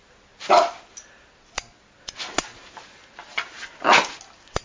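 Corgi barking in short, separate barks, about four in all, the first the loudest, with a few sharp clicks between them. The dog is barking at a hair clip being opened and closed.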